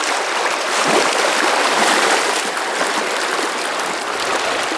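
Fast, shallow river water rushing steadily around a wading angler.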